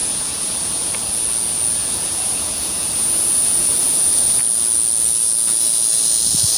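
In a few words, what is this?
insects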